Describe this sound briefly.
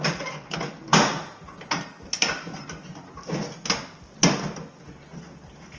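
Sheet-metal hydronic baseboard cover and end-cap parts being handled and fitted by hand: an irregular run of metallic clicks and knocks.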